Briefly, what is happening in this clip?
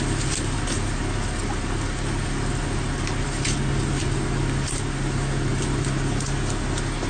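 Self-adhesive vinyl being handled and peeled apart from its backing paper by hand, giving scattered faint crackles and ticks, about a dozen in all. A low steady hum runs underneath.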